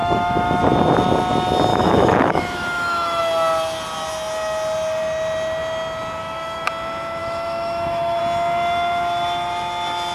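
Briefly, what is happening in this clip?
Aircraft flying overhead.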